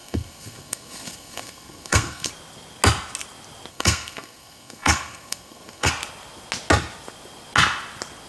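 Hatchet chopping into a wooden pole: about nine sharp strikes, roughly one a second, starting about one and a half seconds in.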